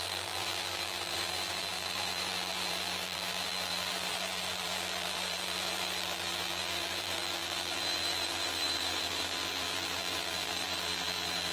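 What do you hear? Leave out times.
Porter Cable 7424XP dual-action random-orbit polisher running steadily with its foam pad on car paint. The motor gives a constant whine with a thin high tone over a low hum.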